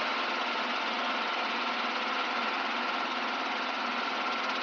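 Robinson R22 helicopter in flight, heard from inside the cabin: the piston engine and rotors running steadily, with a thin steady whine above the drone, just after lifting off and climbing away.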